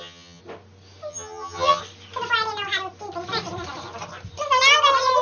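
A run of drawn-out, wavering meowing calls. They start about a second in and are loudest near the end.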